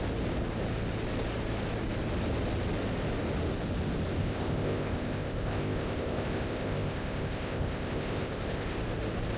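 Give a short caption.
Motor scooter cruising at steady speed, heard from a helmet-mounted camera: a loud, steady rush of wind over the microphone with the engine's low drone underneath.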